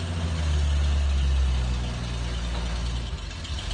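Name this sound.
truck engine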